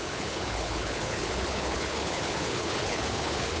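Water of the Trevi Fountain cascading over its rocks into the basin: a steady, loud rush of water.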